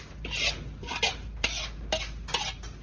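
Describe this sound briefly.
A slotted metal turner scraping repeatedly against the inside of a metal wok, pushing the chicken out.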